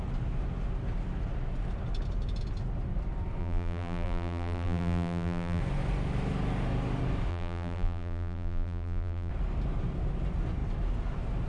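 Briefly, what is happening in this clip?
1950 Ford F2's flathead V8 running on the move, heard from inside the cab with road noise.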